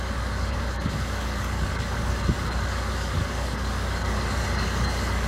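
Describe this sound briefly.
Severn-Lamb Bo-Bo diesel-hydraulic narrow-gauge locomotive running steadily as it hauls a train of open wagons.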